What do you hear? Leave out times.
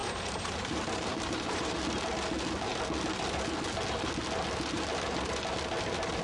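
Heavy rain drumming on a car's roof and windows, heard from inside the cabin, over the low steady rumble of the vehicle driving along a flooded road.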